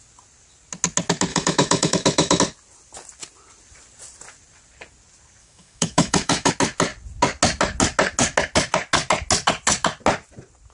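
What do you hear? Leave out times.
Hammer driving large nails into the wooden stair frame: three fast runs of sharp strikes.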